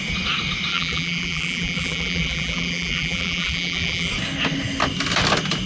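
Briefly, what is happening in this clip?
Evening chorus of insects and frogs around rice fields: steady high-pitched chirring.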